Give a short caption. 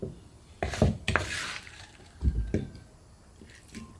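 A spoon mixing fruit salad in a bowl: soft knocks and scrapes against the bowl.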